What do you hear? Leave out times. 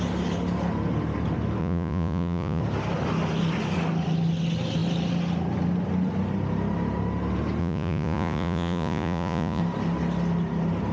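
Rental go-kart engine running at speed, heard from onboard the kart. Its note holds mostly steady, with small rises and dips, under a hiss of noise.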